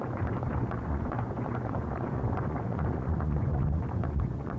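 Audience applauding, with individual claps standing out, over a low rumble of wind on the microphone.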